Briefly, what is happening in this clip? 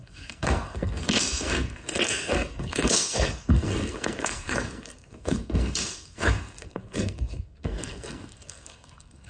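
Glossy slime being stretched, poked and squeezed by hand, giving a run of sticky clicks and crackles.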